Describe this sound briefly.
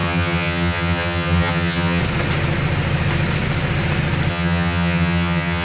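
Car engine idling steadily with a low hum.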